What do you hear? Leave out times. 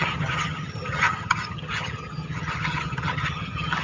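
Footsteps on rocks: irregular clacks and knocks as feet land on loose stones, over a steady low rumble.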